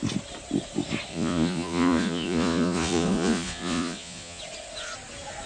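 Bengal tigers growling for about four seconds, then falling quieter.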